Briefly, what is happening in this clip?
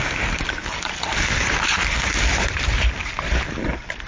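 Underwater water noise heard through a diver's camera housing.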